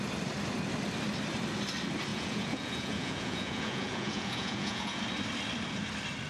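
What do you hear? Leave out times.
DSB Mo-class diesel railcar 1846 pulling coaches, approaching and passing close by.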